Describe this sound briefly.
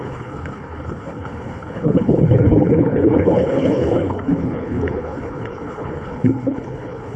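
Underwater sound of a scuba diver breathing.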